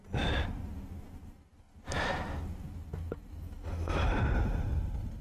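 A person breathing close to the microphone: three soft breaths or sighs about two seconds apart, the last the longest, with a single sharp click between the second and third.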